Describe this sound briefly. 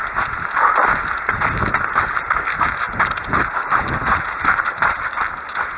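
A runner's footsteps on a sandy dirt path, a quick, irregular patter of steps over a steady hiss.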